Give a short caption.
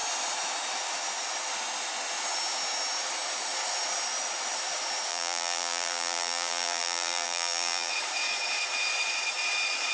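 Milwaukee Heavy-Duty corded power saw cutting aluminium angle stock, a steady loud run with a high whine.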